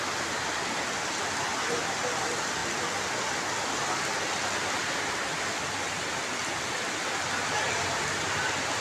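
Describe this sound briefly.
Heavy downpour: a steady, even rush of rain on the flooded pavement and on the tarpaulin canopies overhead, with water streaming off the canopy edges.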